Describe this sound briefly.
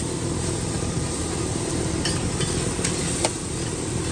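Food sizzling while it is stirred with a metal utensil, cooking at a street-food stall, with steady background noise and three brief drops in the sound.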